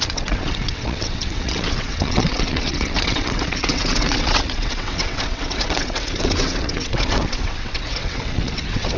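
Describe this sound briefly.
Mountain bike rattling and clattering at speed over rough, rocky singletrack: tyres on rock and dirt, with the bike knocking over the bumps. Wind rumbles on the handlebar camera's microphone.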